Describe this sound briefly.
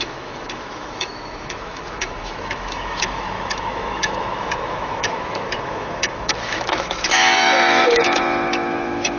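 Antique Black Forest cuckoo clock ticking steadily.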